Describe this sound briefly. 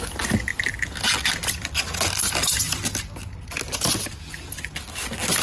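A cardboard box being unpacked: a utility knife slits packing tape, and the cardboard flaps scrape and rustle in irregular bursts.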